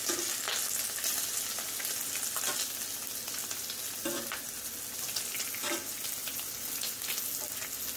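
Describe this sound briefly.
Bacon sizzling steadily on a Blackstone 22-inch tabletop griddle.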